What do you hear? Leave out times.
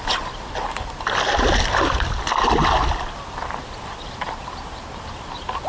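A hooked bass splashing and thrashing at the water's surface in irregular bursts as it is reeled in and lifted out, after a stretch of faint steady background.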